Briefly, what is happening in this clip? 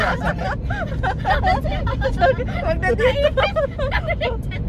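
People talking inside a moving car, over the steady low rumble of the car's road and engine noise in the cabin.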